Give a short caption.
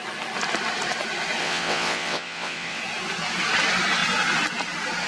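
Rain falling on tree foliage.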